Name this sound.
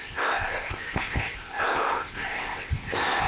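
breathing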